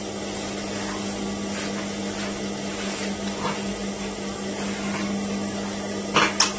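Steady low electrical hum, with a couple of short rustles of fabric being handled near the end.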